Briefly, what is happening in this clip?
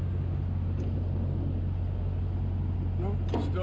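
Semi-truck's diesel engine idling with a steady low hum.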